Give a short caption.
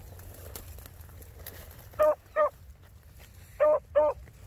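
A hound barking in quick runs of short, high barks, several to a run, with short pauses between runs. Dry brush crackles faintly throughout.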